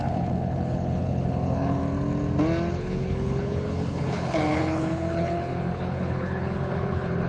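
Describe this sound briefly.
Modified C6 Corvette LS3 V8 with aftermarket heads and cam accelerating hard in a roll race against a motorcycle, passing and pulling away. The engine notes climb and drop back as the vehicles go up through the gears.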